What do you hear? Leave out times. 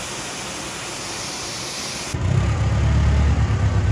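Pressure-washer spray hitting the sheet-metal side panels of a John Deere S660 combine, a steady hiss, as the combine is rinsed off.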